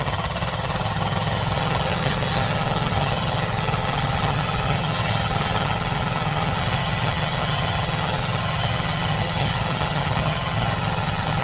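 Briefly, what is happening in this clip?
Kirloskar 15 hp power tiller's single-cylinder diesel engine running steadily under load while its rotary tiller churns dry soil.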